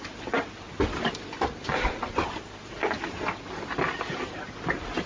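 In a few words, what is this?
footsteps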